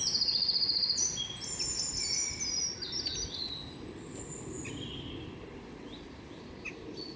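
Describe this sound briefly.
Songbirds singing, with short chirps and fast trills in bunches, over steady outdoor background noise.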